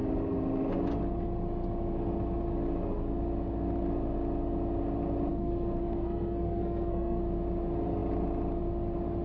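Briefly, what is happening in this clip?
Kubota KX080-3 excavator's diesel engine and hydraulics running under load while digging, heard from inside the cab. A steady drone whose pitch steps up and down several times as the boom and bucket move.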